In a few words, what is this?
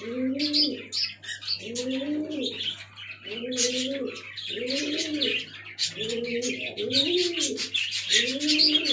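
pigeon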